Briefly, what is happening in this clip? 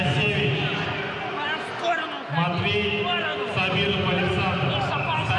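Coaches and spectators shouting over one another across a large sports hall.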